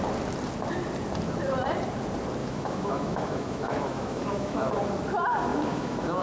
Berlin: Vermessungspunkt Friedel- / Pflügerstraße - Klangvermessung Kreuzkölln ::: 27.10.2012 ::: 03:56
Berlin, Germany, 27 October 2012